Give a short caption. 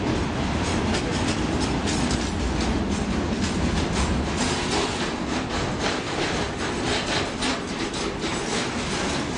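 Freight train wagons (open gondolas and container flatcars) passing close at speed: a steady rumble with the wheels clattering over the rail joints.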